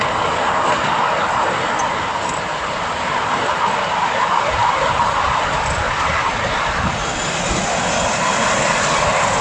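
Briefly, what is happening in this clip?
Miniature ride-on train running steadily along its track. The locomotive's 1980s ride-on lawn mower engine drones under the load of a long string of carriages, mixed with the carriages rolling over the rails.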